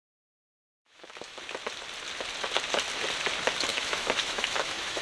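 Steady rain falling, with many separate drops tapping sharply close by. It fades in from silence about a second in.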